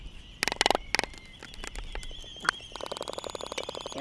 United States Minor Outlying Islands - Laysan albatross dancing ...
Laysan albatross dancing ... Sand Island ... Midway Atoll ... bird calls ... Laysan albatross ... red-tailed tropic birds ... open lavalier mics on mini tripod ... background noise ... some windblast ... traffic ... voices ...
16 March 2012, ~19:00